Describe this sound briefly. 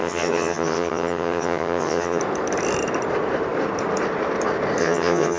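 Spinning reel clicking in rapid runs of fine ticks while a hooked fish is being fought. The clicking comes in three spells.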